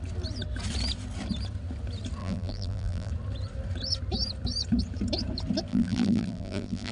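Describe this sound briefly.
Pigeon squab begging while its parent feeds it beak-to-beak: many short, thin, high squeaks and peeps, mixed with repeated rustles and wing-flapping as it pushes into the adult's beak.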